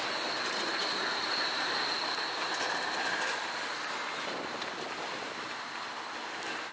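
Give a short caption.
Berlin low-floor trams passing, steel wheels rolling on the rails with a steady high-pitched wheel squeal.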